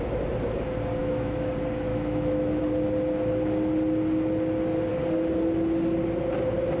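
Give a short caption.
Kintetsu electric train's traction motors whining as it pulls away from the station, heard from inside the carriage. Two steady tones slowly rise in pitch as it gathers speed, over a running rumble.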